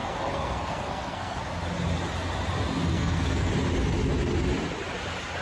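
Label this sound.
wind and traffic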